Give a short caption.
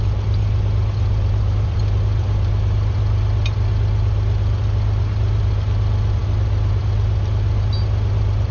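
Oliver 1850 tractor engine idling steadily, with a few light clicks over it.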